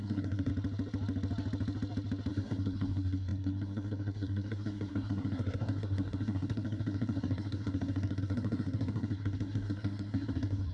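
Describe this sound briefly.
Land-speed-record motorcycle engine idling steadily while the bike stands still.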